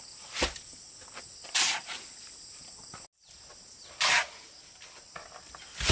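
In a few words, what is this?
knocks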